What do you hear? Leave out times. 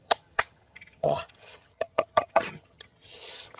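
Wooden pestle pounding in a clay mortar.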